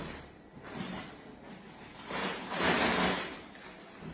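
Belongings being rummaged through in a room search: rustling handling noises, the loudest about a second long around the middle, and a sharp knock near the end.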